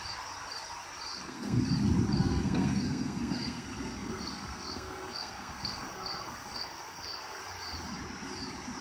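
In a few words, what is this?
cricket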